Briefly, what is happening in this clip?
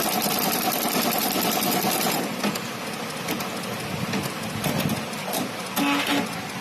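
Brother V3 embroidery machine stitching.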